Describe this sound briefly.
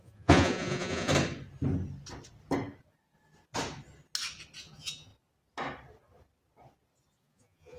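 Irregular knocks, clatter and scraping as a metal dental articulator is handled on a stainless steel bench and a metal spatula spreads plaster onto its base.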